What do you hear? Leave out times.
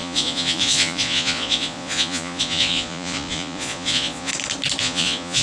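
Typing on a KPRepublic 60% mechanical keyboard with lubed Outemu Sky 68g switches and clipped, band-aid-modded stabilizers: quick runs of key clicks and clacks in bursts with brief pauses.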